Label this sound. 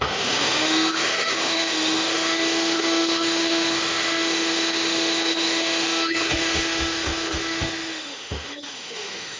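blender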